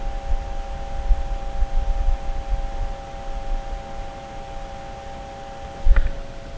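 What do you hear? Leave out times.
A steady high whine of a few tones held together, with an uneven low rumble of handling noise beneath.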